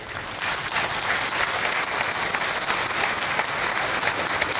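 Audience applauding: many people clapping at once. It builds quickly at the start and keeps going steadily.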